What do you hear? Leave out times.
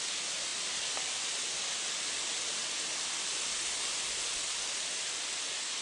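Steady, even hiss of outdoor background noise, with no bird calls or other distinct sounds standing out.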